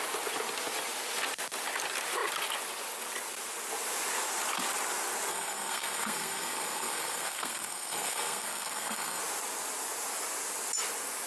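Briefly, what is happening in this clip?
A mass of honey bees buzzing in a steady hum, with repeated sharp knocks and taps as the bee package is bounced to shake the bees out into the hive.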